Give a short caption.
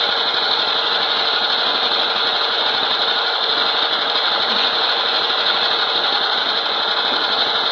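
Concrete drum mixer running steadily at a block-making yard.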